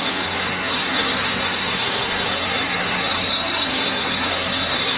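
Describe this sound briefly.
Hot-coiling machine running steadily as it winds a red-hot steel bar into a large coil spring.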